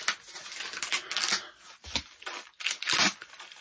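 Plastic-bagged comic books and cardboard packing being handled: scattered rustles and light taps, the loudest a quick cluster about three seconds in.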